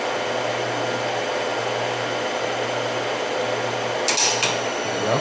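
Steady whir and hum of the Xerox Alto and its Diablo cartridge disk drive running, the disk spinning with the heads loaded. Two or three short, sharp clicks come about four and a half seconds in.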